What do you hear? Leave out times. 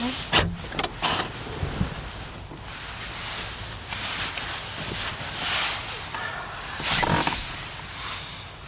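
Sleeping bag and clothing rustling as someone moves about in the back of a car, broken by several sharp clicks and knocks.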